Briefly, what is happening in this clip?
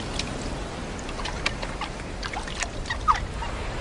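Water splashing and trickling as small items are rinsed by hand in a rocky tide pool, over a faint wash of surf.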